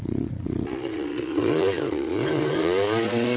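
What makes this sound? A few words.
motorcycle engine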